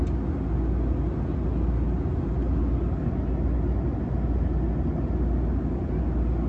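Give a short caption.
Steady cabin noise inside a Boeing 757-300 in flight: an even rush of engine and airflow noise, strongest in the deep low end, unchanging throughout.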